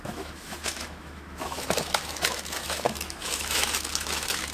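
Thin plastic packaging bags crinkling and rustling in the hands as a camera battery and a bagged accessory are handled and pulled from the box: irregular crackles, busier from about two seconds in.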